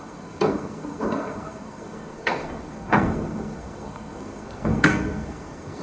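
A gate being shut and locked: a series of sharp clanks and knocks, about seven of them, the loudest a little over four and a half seconds in.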